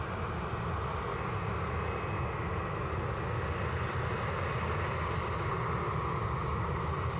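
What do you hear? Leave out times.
Jet engines of a Japan Airlines Boeing 737 running as the airliner rolls along the runway.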